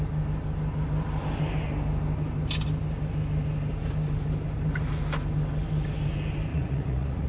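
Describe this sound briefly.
A 1-ton refrigerated box truck's engine idling while stopped, heard from inside the cab as a steady low hum. A few short faint clicks come through it now and then.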